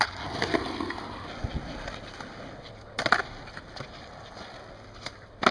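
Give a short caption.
Skateboard wheels rolling over asphalt and concrete, broken by several sharp clacks of the board popping off the ground and landing during flip tricks.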